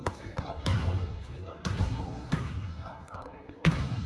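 A basketball bouncing on a hardwood gym floor: four separate bounces, roughly a second apart, echoing in the large hall.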